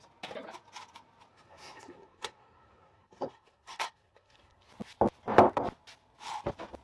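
Irregular knocks, thumps and scrapes of a large glued-up wooden tabletop panel being handled and stood on end on a concrete shop floor, busiest and loudest from about four and a half seconds in.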